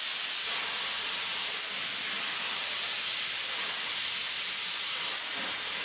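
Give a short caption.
Thermal Dynamics Cutmaster 52 hand-held plasma cutter hissing as it cuts through a hardened steel plate.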